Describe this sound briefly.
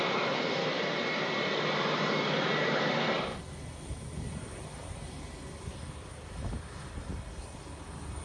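Embraer KC-390's twin turbofan engines.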